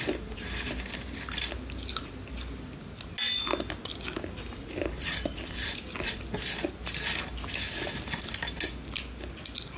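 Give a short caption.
Slate pencil being bitten and chewed right at a small microphone held to the mouth: a continuous run of crunches and crackles.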